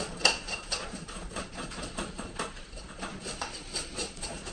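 Irregular light clicks and taps, some with a short metallic ring, from hand tools knocking and scraping while working at a dense, root-bound root ball.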